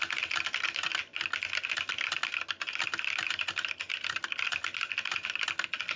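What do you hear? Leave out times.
Fast, continuous typing on a CFTKB Discipline 65% mechanical keyboard with tactile "Shaving Cream" switches (orange Razer tactile stems in cream housings) and ePBT keycaps.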